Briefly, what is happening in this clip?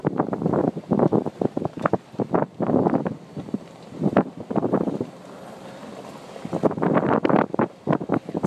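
Nissan Xterra SUV crawling over a rough, rocky dirt road, its engine a low steady hum.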